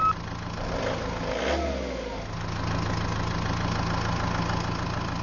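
Engine idling with a steady low hum. A brief whoosh with a falling tone passes over it from about a half to two and a half seconds in.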